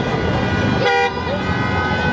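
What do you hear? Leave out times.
Several vehicle horns honking, in repeated short toots and some longer held blasts that overlap, over crowd chatter.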